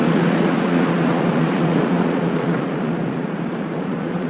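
Ocean surf breaking and washing up the beach in a steady rush, a little louder in the first couple of seconds, then easing.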